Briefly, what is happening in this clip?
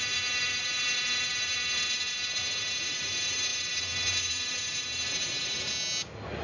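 AC TIG welding arc on aluminum, powered by a Lincoln Electric Aspect 375 inverter AC/DC power source: a steady high-pitched electrical buzz.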